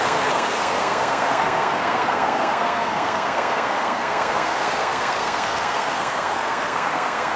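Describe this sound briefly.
Freight train cars rolling away on jointed track, a steady rumble of steel wheels on rail that slowly fades, mixed with tyre hiss from traffic on wet pavement.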